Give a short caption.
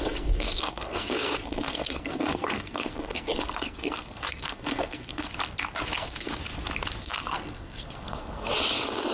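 Close-miked eating sounds of kimchi and Jjapaghetti noodles: steady crunching and chewing.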